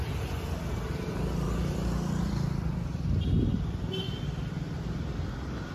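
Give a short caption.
Street traffic: a steady low rumble of passing vehicles' engines and tyres.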